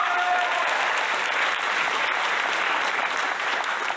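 Audience applause: a crowd clapping steadily, a dense crackle of many hands at once.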